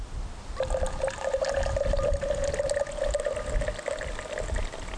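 Coffee poured from a travel French press into an insulated metal tumbler, starting about a second in. The pitch of the filling cup rises slowly as it fills. Wind rumbles on the microphone underneath.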